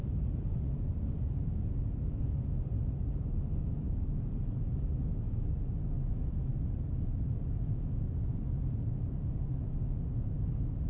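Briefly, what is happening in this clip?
Steady in-cab drone of a Dodge Ram 1500's 5.7-litre Hemi V8 cruising at autobahn speed, blended with tyre and wind noise.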